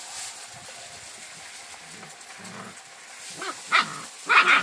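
German Shepherd puppies squabbling: faint low growls, then a few short yaps about three and a half seconds in and a louder, longer yelp near the end.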